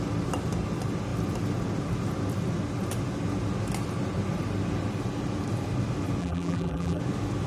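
Steady electric-motor hum, with a few light clinks of a spoon against a pan and bowl as food is scooped across.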